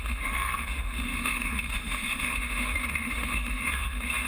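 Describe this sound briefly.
Mountain bike riding down a dirt forest trail, heard through an action camera's waterproof housing: a steady muffled rumble of tyres and frame over the ground mixed with wind on the housing.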